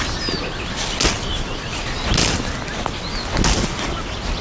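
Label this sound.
punches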